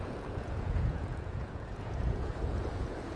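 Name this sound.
ocean surf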